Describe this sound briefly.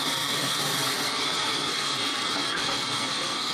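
Sawmill vertical band saw running steadily, a continuous whirring hiss as it saws a rain tree log into planks. A few sharp knocks come from the sawn boards being handled.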